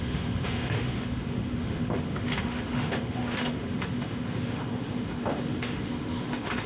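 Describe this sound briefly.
Scattered clinks and knocks of bottles and jars being set down on a woven bamboo tray, over a steady low hum.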